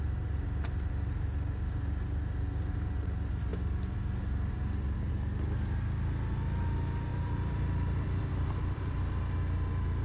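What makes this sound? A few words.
ATV engine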